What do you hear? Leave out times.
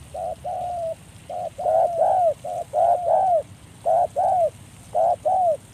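Spotted dove cooing.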